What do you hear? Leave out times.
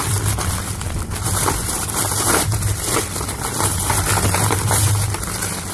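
Plastic courier mailer and bubble wrap crinkling and rustling as hands unwrap a parcel.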